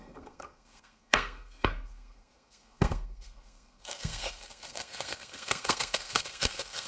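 Three sharp knocks of wood on wood in the first three seconds, then from about four seconds in a dense crackling of plastic cling film being peeled off a block of raw pork.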